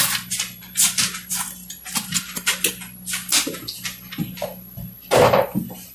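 Chopped leeks and carrots sizzling faintly in melted butter in a pot over medium-low heat: scattered, irregular pops and crackles a few times a second, with a louder pop about five and a half seconds in.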